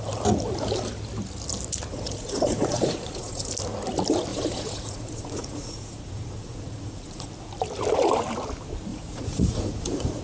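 Canoe paddle strokes in the water: a few swishes and drips as the paddle dips and pulls, with some sharp clicks.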